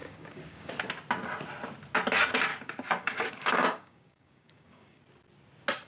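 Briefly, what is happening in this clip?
Clicks, rattles and short scraping sounds.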